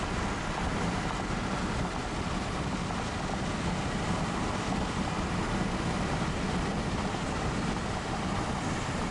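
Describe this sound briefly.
Strong storm wind rushing steadily across the camera microphone.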